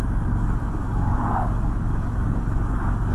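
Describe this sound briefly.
Harley-Davidson Electra Glide Ultra Limited V-twin engine running steadily at highway cruising speed, its low rumble mixed with steady wind rush on the rider's microphone.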